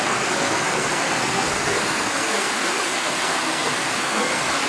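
A steady, loud rushing hiss with no breaks.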